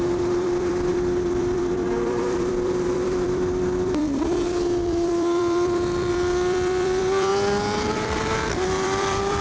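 BMW M1000RR inline-four engine running under way, with a dense rush of wind noise. Its pitch holds steady, dips briefly about halfway, then climbs gradually and drops twice in small steps near the end, like upshifts.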